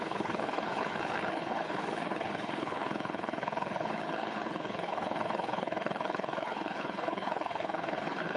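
Helicopter hovering low over water, its rotors beating in a steady, dense chop.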